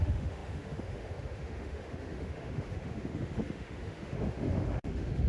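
Wind buffeting the camera microphone outdoors, a low, uneven rush of noise with no voices. The sound drops out abruptly for an instant near the end.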